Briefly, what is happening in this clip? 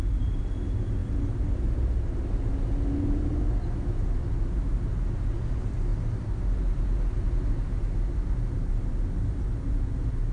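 Car driving: a steady low rumble of engine and tyres on the road.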